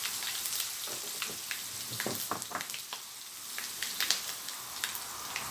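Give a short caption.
Shredded lemongrass deep-frying in hot oil in a wok: a dense, hissing sizzle that is loudest just after it goes in and gradually dies down. Scattered clicks and scrapes come from a metal spatula stirring it in the wok.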